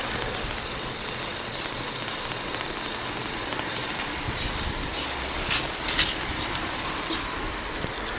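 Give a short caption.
A bicycle being ridden over paving stones, heard from a handlebar-mounted camera: steady rolling and rattling noise with a few sharp knocks.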